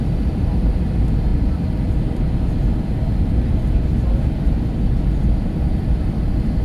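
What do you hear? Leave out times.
Steady low rumble of engine and airflow noise inside an Airbus A321's cabin during its descent on approach.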